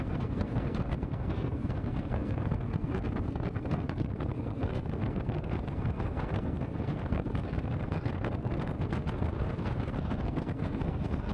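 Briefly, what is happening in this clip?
Twin Honda 350 hp V8 outboard engines running steadily at speed, driving a 51-foot catamaran speedboat, with wind on the microphone and water rushing past the hull.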